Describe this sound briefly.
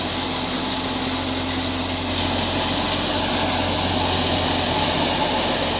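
Tractor-driven thresher threshing crop, its drum and fans making a steady rushing whir over the low, even hum of the Mahindra Arjun Novo 605 DI-i diesel tractor engine that powers it.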